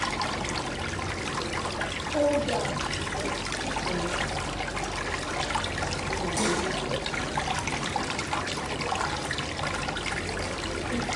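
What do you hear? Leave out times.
Pedicure spa foot basin running, its whirlpool churning the water in a steady rush.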